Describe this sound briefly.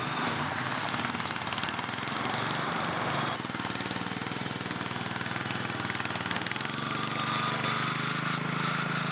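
Small engine of a mini loader running, its note dropping and changing a few times as the machine works.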